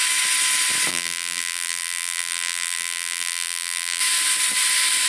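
Makita angle grinder running steadily with a high whine, its abrasive disc sanding a piece of bamboo held against it.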